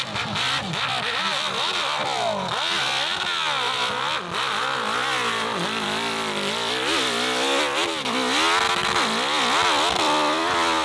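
Off-road motorcycle engine revving hard under load, climbing a steep slope. Its pitch swings up and down again and again as the throttle is worked.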